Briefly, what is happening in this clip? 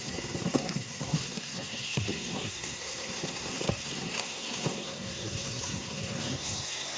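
Metalworking noise: irregular knocks and clanks of tools on metal parts over a steady background noise.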